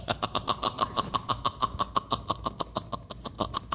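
Hard, sustained laughter in a fast, even run of short, high-pitched bursts, about eight a second, tailing off near the end.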